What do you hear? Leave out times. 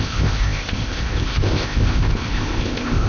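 Wind buffeting the microphone during a fast mountain-bike descent, with tyres rumbling over dirt and frequent clatter from the bike over bumps.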